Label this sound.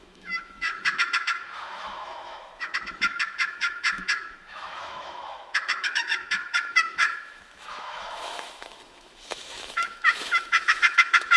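wild turkey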